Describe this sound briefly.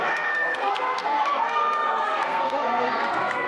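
Spectators shouting and cheering runners on during a hurdles race, many voices overlapping and yelling at once.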